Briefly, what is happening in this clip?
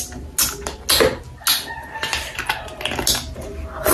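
Eating sounds: chewing and mouth smacking, mixed with sharp cracks and snaps as fried crab is pulled apart by hand, in a quick, irregular series of clicks.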